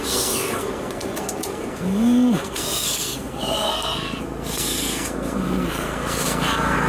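A man's wordless eating noises: a short hummed exclamation that rises and falls about two seconds in, and breathy puffs and sniffs. Light clicks come from the langsat fruit being peeled with the fingers.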